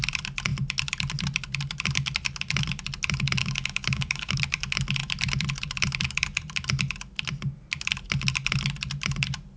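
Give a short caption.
Fast, continuous typing on a Jalter60 60% custom mechanical keyboard, top-mounted with an aluminium plate and no foam, fitted with stock, unlubed KNC Keys Green Jacket tactile switches and NicePBT keycaps.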